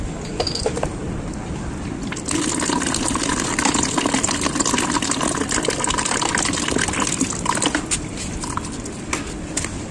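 Engine coolant draining from a motorcycle's drain-bolt hole in a thin stream, trickling and splashing into coolant already collected in a plastic bucket. The stream grows louder about two and a half seconds in, with scattered drips.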